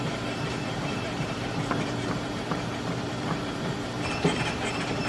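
A treadmill running: a steady motor and belt drone with a few faint knocks.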